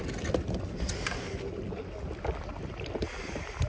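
Herring freshly landed on a sabiki rig being handled in a plastic kayak: a scatter of sharp knocks and clicks as the fish flap against the deck and are unhooked, with a burst of rustling near the end.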